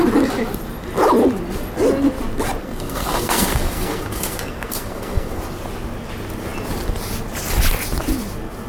Court-St.-Étienne, Belgique - At the supermarket
At the local supermarket, called intermarché. Entering the supermarket, cutting a huge bread and three persons paying at the cashier.